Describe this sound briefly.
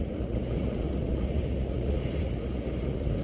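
Wind buffeting the microphone and water rushing past the hull of a Hallberg-Rassy 352 sailing yacht under sail. The first part comes in irregular gusts with a few sharp clicks.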